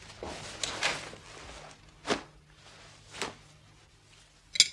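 Tableware being handled at a dinner table: a few separate soft scrapes and knocks of cutlery and china, with the sharpest clink near the end.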